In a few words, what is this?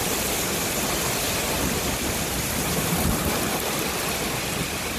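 rain and wind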